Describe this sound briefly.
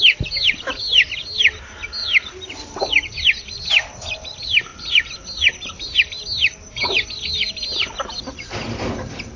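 Chicks peeping over and over in short, falling cheeps, with hens clucking among them.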